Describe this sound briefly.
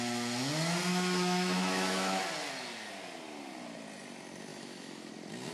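Two-stroke chainsaw running at high revs while cutting into a tree trunk, its pitch sagging and recovering several times as the chain loads up in the cut.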